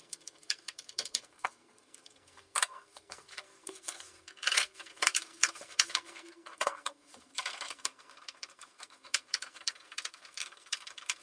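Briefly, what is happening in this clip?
Rapid, irregular clicking and clattering of hands and a screwdriver working the metal shield and plastic back cover of an HP all-in-one PC as it is put back together, played back sped up. A faint hum that wanders in pitch runs underneath.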